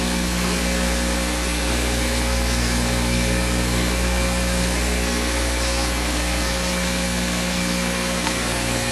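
Steady electrical mains hum with an even hiss underneath, the background noise of the recording itself; no turkey calls or other clear sounds stand out.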